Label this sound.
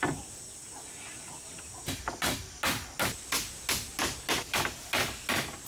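wood chopping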